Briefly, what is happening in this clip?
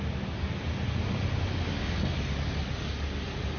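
Steady low street rumble of traffic noise, with a few light taps and scrapes of metal bench scrapers chopping through ground peanuts and sugar in a metal tray.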